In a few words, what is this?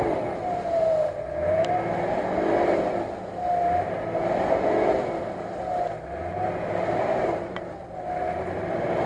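SUV engine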